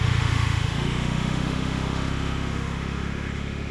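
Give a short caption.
A motor vehicle passing by.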